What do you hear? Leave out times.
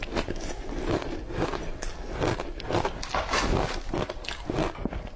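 Frozen matcha ice being bitten and chewed close to the microphone.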